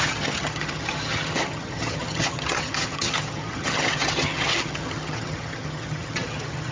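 Newspaper and packing-tape wrapping crackling and crinkling in short irregular crackles as hands grip and work at a wrapped package; it quiets down after about five seconds.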